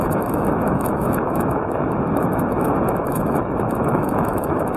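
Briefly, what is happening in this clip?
Steady rushing noise of riding a bicycle on asphalt: wind on the bike-mounted camera's microphone and the tyres rolling, with faint irregular high clicks.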